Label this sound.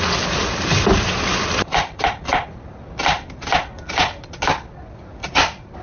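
knife chopping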